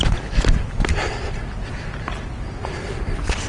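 Tennis balls being struck by rackets and bouncing during a groundstroke rally: a few sharp, irregularly spaced pops, the loudest about three and a half seconds in.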